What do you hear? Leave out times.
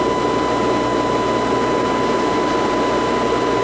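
Steady drone of a boat's engine under way, mixed with the rush of wind and wake, with a constant high tone over it.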